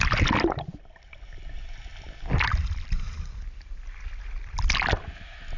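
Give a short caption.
Underwater water sounds from a diving camera: gurgling, bubbling and sloshing, broken by scattered sharp clicks and knocks.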